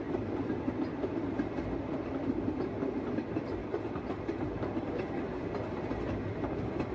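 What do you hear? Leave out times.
Narrow-gauge Quarry Hunslet steam locomotive running at speed, heard from just behind its tender: a loud, steady, rapid clatter of engine and wheels on the rails.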